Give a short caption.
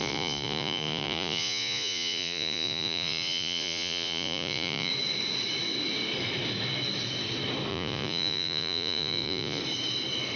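New York City subway R142 train pulling out of the station and running past at close range, its motors and wheels giving a steady low rumble.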